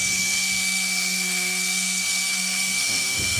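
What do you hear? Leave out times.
Corded electric drill with a paddle mixer running steadily with a high whine, stirring two-component Mapelastic cementitious waterproofing slurry (liquid plus powder) in a bucket.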